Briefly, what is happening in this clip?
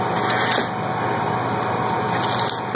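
Shredded paper strips rustling and crackling as a cat paws at them and bites them, with scattered sharp clicks.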